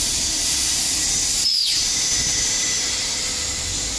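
Workshop background noise: a steady hiss over a low rumble, with one short falling whistle about two seconds in.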